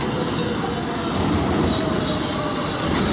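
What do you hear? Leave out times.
R188 subway train pulling into an elevated station, getting louder as it nears.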